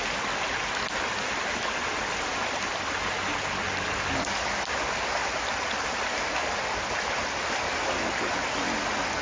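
Shallow river running over stones: a steady rush of water, with a few sharp clicks in the first half.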